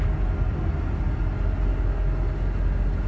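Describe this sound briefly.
Container ship's engine-room machinery running: a loud, steady deep rumble with a few steady hums over it.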